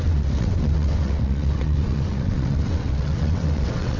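Steady low rumble of a car driving on a wet road, heard from inside the cabin, with the even hiss of torrential rain on the car and its tyres on the water.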